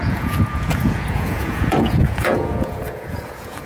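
Two sharp metallic clunks about half a second apart, the second ringing briefly: the hood of a 2003 Chevy S10 Blazer being unlatched and raised. There is low handling noise before them.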